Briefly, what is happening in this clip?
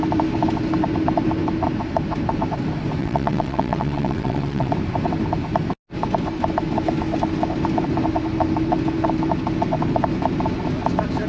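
Vehicle cabin noise at highway speed: a steady road and engine drone with a constant fast rattling tick.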